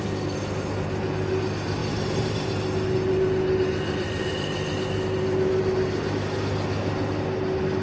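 Rugcel truck-mounted crane's electric winch running steadily as it pays out cable, lowering a portable generator hung from the hook. It sounds as one steady drone with a single held tone.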